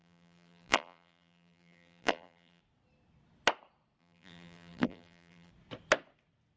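Home-made wooden mallet, with a cottonwood head on a yellow-pine handle, striking a log stump. Six sharp wooden knocks come about one and a half seconds apart.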